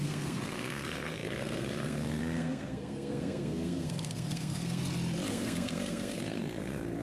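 Motocross bikes' engines running at high revs as they pass close by, the pitch climbing and dropping again and again as the riders work the throttle and shift.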